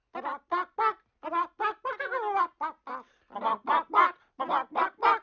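Chicken clucking: a quick run of short pitched clucks, about three a second, with one longer drawn-out cluck a little past one and a half seconds in.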